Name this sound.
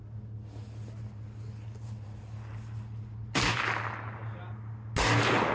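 rifle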